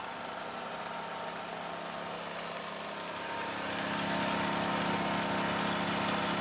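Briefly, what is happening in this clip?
An engine running steadily at idle.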